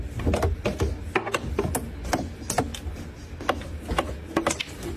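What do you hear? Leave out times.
Clothes on plastic hangers being handled on a closet rail: quick, irregular clicks and knocks as the hangers tap each other and the rail, over fabric rustling.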